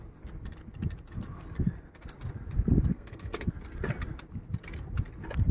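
Footsteps of someone walking along a paved footpath: dull low thumps roughly once a second, with light scuffs and clicks in between.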